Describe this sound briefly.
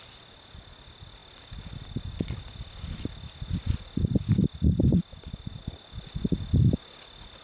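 Steady high-pitched chorus of crickets or other insects.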